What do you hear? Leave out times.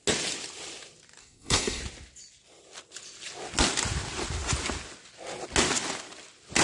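Chopping into a palm tree to get at its heart.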